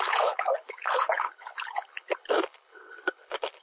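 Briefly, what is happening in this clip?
Water splashing as a large common carp, released from an angler's hands, kicks its tail and swims off.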